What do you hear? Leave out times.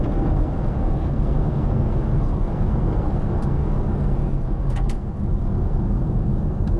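In-cabin sound of a 2017 Mazda 6's 2.5-litre four-cylinder engine over steady road and tyre rumble.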